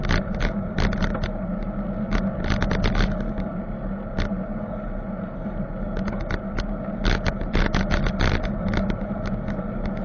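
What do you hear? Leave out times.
Riding noise picked up by a camera mounted on a moving bicycle: a steady hum of wind and tyre/road vibration, with frequent sharp clicks and knocks as the mount rattles over bumps in the road.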